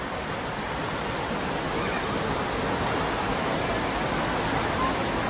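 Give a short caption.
Steady rushing outdoor noise with faint voices of a crowd mixed in.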